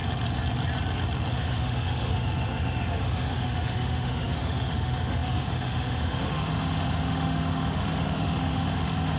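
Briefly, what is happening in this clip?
Ford Mustang and Ford Torino drag cars idling and blipping their engines at the starting line.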